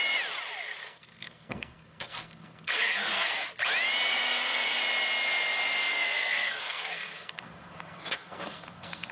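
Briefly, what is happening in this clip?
Power-tool motor spinning an aluminum oxide cone sanding disc to chamfer the top edge of a bored cylinder in a Willys F-head block.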